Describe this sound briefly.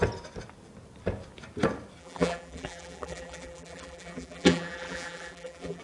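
Hardwood cutting-board strips being shifted and turned by hand on a workbench: a few light wooden knocks with soft scraping between them.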